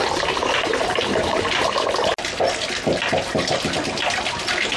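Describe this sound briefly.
Liquid trickling and pouring with small splashes and clicks.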